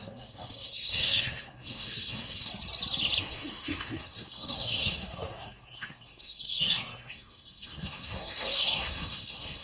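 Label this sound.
bird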